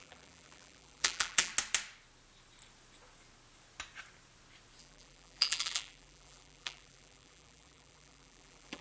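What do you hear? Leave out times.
Hands rummaging through a drawer of small plastic containers.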